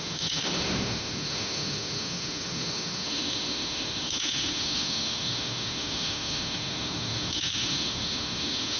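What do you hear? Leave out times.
Battery-powered Takara Tomy ZW01 Wild Liger toy running on its motor: a steady gearbox whine.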